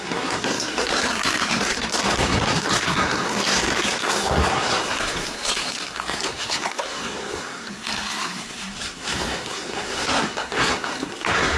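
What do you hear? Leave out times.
Rustling and crinkling of a backpack and a plastic hydration bladder being handled and packed, with scattered small clicks and knocks, inside a small stone hut.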